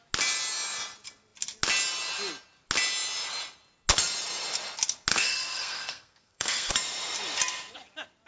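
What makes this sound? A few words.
gunshots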